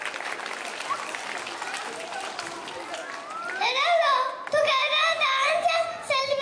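Audience applause for the first three seconds or so. From about four seconds in, a child's high-pitched voice comes over the stage microphone, held on long, drawn-out notes: the loudest part. It fades away shortly before the end.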